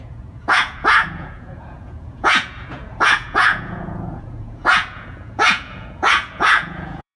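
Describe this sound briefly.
Pomeranian barking at a cat: about a dozen sharp, high-pitched barks in quick runs of two or three.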